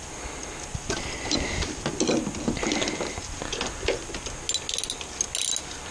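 Socket ratchet wrench doing up the front brake caliper bolts: some softer scraping and tool rattling, then about two-thirds of the way in, short bursts of rapid ratchet clicks, three times.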